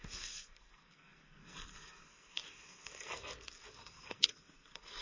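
Close handling noises: rustling and crunching, with a sharp click about four seconds in and a few soft thumps near the end.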